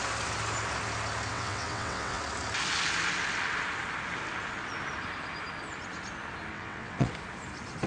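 A car on a wet road with a low engine rumble and tyre hiss; the hiss swells about two and a half seconds in and then fades away. Two sharp clicks come near the end.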